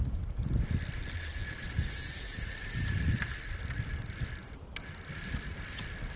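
Fly reel's click-and-pawl drag ratcheting as line is wound in, a fast steady buzz of clicks, with jacket fabric rubbing over the microphone.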